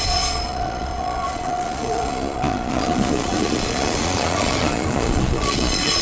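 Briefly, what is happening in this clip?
JR East 189 series electric multiple unit running on the rails, its wheels squealing with high-pitched squeals that come and go over a steady running noise.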